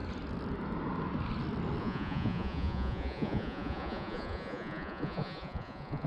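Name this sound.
vehicle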